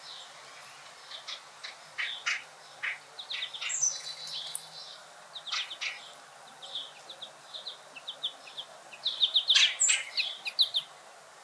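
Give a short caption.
Small birds chirping in woodland: short high chirps repeated many times.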